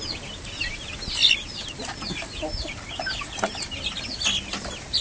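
Young free-range chicks peeping: many short, high, falling peeps from several birds, coming in a quick, uneven run.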